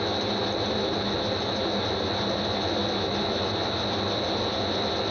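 Smart and Brown 1024 lathe running under power while a form tool takes a light cut in the brass fusee's spiral groove: a steady high-pitched whine over an even hiss.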